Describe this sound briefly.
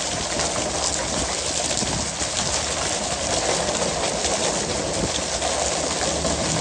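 Working sound of a pole-and-line tuna boat: the engine runs with a steady hiss of sea and spray, over frequent clatter and thuds as skipjack tuna are flipped onto the deck and poles knock.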